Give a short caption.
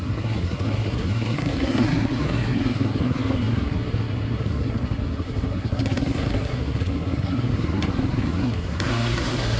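ATV (quad bike) engine running close by.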